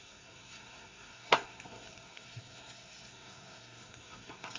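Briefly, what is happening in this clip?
A page of a hardcover picture book being turned by hand: faint paper rustles and handling clicks.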